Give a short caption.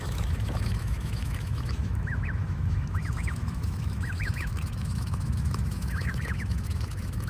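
Waterfowl calling softly.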